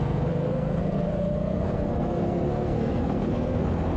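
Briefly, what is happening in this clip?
196 cc single-cylinder four-stroke go-kart engine with a 26 mm carburettor, running hard on a top-speed run. Its pitch climbs slowly and holds high.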